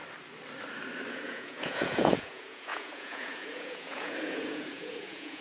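Birds singing in woodland over a steady outdoor background, with a brief louder sound about one and a half seconds in.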